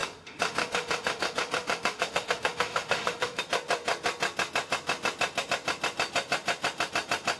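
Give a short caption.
Doosan excavator's hydraulic rock breaker hammering rock.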